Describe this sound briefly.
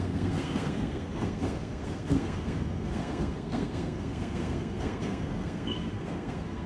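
New York City subway car running along the track, heard from on board.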